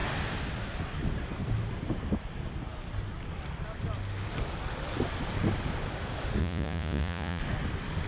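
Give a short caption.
Small waves washing up and lapping on a sandy shore.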